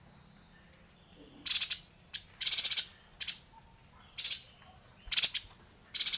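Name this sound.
yuhina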